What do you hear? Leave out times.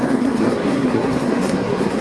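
Steady mechanical hum and hiss with an even drone in the low range.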